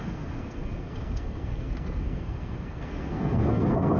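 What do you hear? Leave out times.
Thunderstorm: steady rain with rolling thunder.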